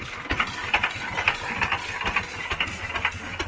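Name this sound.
stationary engine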